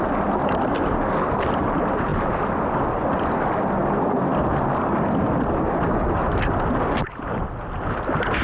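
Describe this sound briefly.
Whitewater rapids rushing and splashing against the bow of a kayak, heard close up from a camera mounted on the hull.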